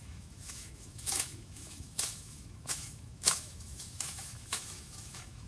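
A bladed digging tool chopping and scraping into dry, sandy ground: about six short, sharp strikes at uneven intervals, the loudest about halfway through.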